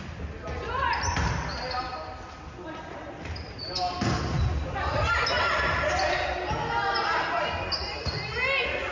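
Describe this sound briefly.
Volleyball rally in a gymnasium: a few sharp smacks of the ball being hit, amid players calling and shouting, all echoing in the hall.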